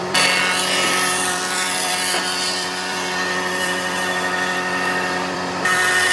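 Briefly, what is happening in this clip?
Woodworking power tools running, among them a wood planer cutting boards, heard as a steady machine whine with shifting pitch.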